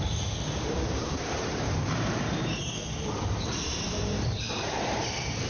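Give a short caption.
A squash rally: rubber-soled court shoes squeaking on the wooden floor in short high chirps, with sharp knocks of racket and ball against the walls, over a steady low rumble.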